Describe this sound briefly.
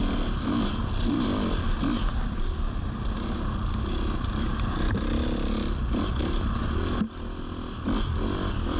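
450cc single-cylinder four-stroke enduro motorcycle being ridden off-road, the engine revving up and down with the throttle, with repeated clattering knocks from the bike over bumps.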